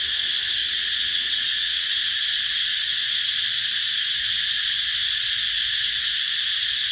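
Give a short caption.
A steady, high, unbroken insect chorus droning without pause.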